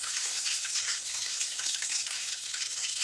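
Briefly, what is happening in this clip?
Tempura deep-frying in a pot of hot oil: a steady, dense crackle and sizzle of oil bubbling around the battered pieces.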